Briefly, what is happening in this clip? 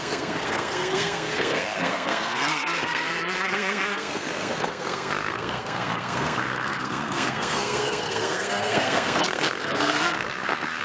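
Several motocross dirt bike engines revving hard as the bikes ride the track. The pitch climbs and drops again and again through the gear changes as riders pass close by.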